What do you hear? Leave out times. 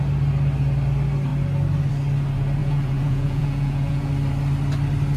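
Tractor engine and PTO-driven trailed forage harvester running steadily under load while chopping maize and blowing it into a trailer, a constant mechanical drone.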